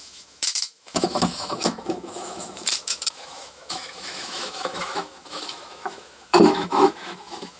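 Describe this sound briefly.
Wooden shelf boards and clamps being handled and fitted together on a workbench: irregular knocks, clicks and wood-on-wood rubbing and scraping.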